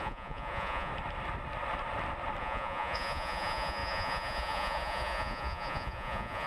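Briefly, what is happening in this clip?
Wind and road noise from a racing bicycle moving at speed in a road-race bunch, heard through an action camera.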